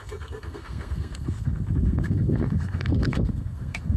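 A dog panting, with scattered short clicks and scuffs.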